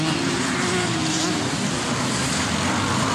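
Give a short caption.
Evo-era motocross bike engine revving hard through a corner and pulling away, its pitch rising and falling with the throttle before fading.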